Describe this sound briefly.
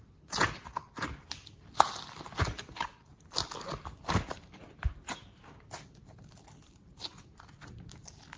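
Hands squeezing, pulling and kneading glossy slime, giving a run of irregular sticky snaps and crackles.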